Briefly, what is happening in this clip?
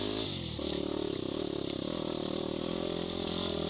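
Yamaha WR250 enduro bike's single-cylinder four-stroke engine running under load up a rocky trail, heard close from the rider's own bike. The engine note rises and falls with the throttle and dips briefly several times.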